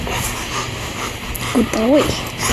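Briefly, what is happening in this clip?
A husky-type dog moving about right at the microphone: irregular clusters of metallic jingling, like collar tags, and fur and paw scuffs, with quieter gaps between.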